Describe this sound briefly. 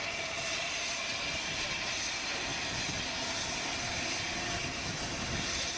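Steam locomotive LNER Peppercorn A1 Pacific 60163 Tornado standing at a platform with steam escaping in a loud, steady roar.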